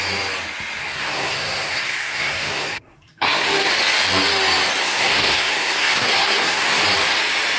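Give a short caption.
Angle grinder with a hook-and-loop flap disc sanding an end-grain wooden cutting board in repeated passes.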